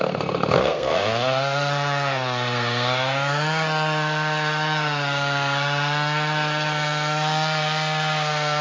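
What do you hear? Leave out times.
A vintage Husqvarna two-stroke chainsaw runs at full revs while cutting through a large log. Its engine note drops sharply and picks back up several times.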